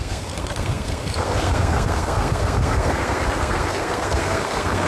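Butter sizzling in a big pan of pav bhaji vegetables, a steady frying hiss that swells about a second in, over a low rumble.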